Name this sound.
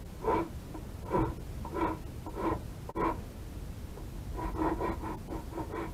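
wood sanding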